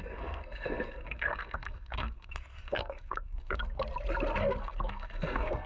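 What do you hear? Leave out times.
Sea water sloshing and gurgling around an action camera held just under the surface, muffled, with a heavy low rumble and many small clicks as waves wash over the housing.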